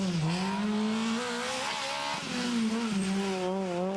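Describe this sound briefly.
Citroën C2 R2 Max rally car's four-cylinder engine at high revs, its pitch rising and falling over and over as the car is driven hard past.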